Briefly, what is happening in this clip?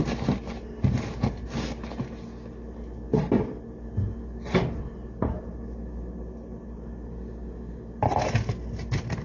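Whole coffee beans scooped from a plastic tub and poured into an electric coffee grinder's stainless steel cup.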